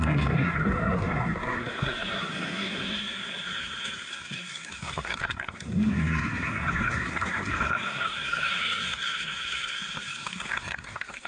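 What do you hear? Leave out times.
Scuba diver breathing through a regulator underwater: a steady hissing inhale.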